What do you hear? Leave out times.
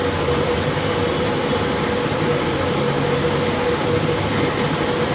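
Steady hum and hiss of a running machine in the room, even throughout, with a faint held tone.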